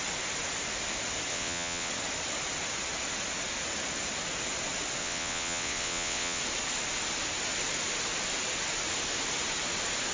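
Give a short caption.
Fast-flowing floodwater rushing and churning, a steady hiss of water with no let-up.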